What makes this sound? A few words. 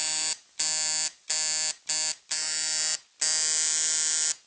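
tattoo machine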